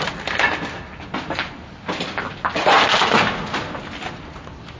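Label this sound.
footsteps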